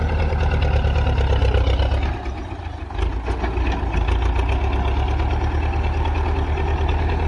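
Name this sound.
tractor engine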